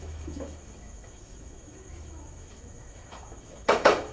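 Two quick sharp knocks about four seconds in: a serving spoon striking a plastic plate as rice is served onto it. A steady high-pitched whine runs underneath.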